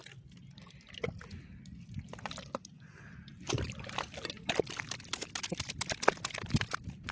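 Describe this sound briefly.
Wet mud squelching and popping as it is dug out of an eel burrow by hand.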